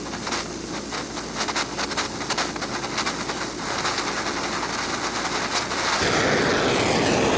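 Oxy-acetylene torch flame hissing while it welds a steel plate with filler rod, with a fine crackle of sparks from the molten puddle. About six seconds in, the crackle stops and the torch's hiss grows louder and fuller as the flame is lifted off the work.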